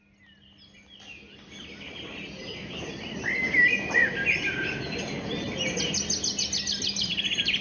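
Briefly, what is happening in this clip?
Birdsong: several birds chirping, with bursts of rapid high trills.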